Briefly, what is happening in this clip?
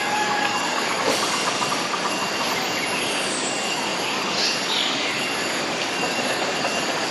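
Outdoor ambience.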